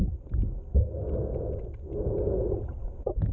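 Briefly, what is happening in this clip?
Muffled underwater sound from a camera in its waterproof housing: a low rumbling wash of moving water with frequent sharp clicks and knocks.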